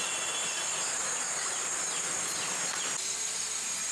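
Steady, high-pitched chirring of insects. About three seconds in there is a single sharp click, after which the background noise goes a little quieter.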